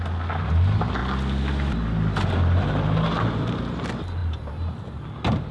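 Low hum of a motor vehicle's engine running, fading after about three seconds, with faint knocks of things being handled. A sharp knock comes near the end.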